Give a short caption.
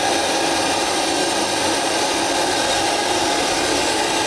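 Compressed-air-operated wet and dry vacuum cleaner running steadily: a loud, even hiss of rushing air as its brush nozzle sucks spilled flux powder off the floor.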